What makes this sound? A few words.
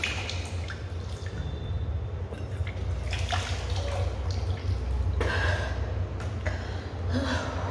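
vomiting water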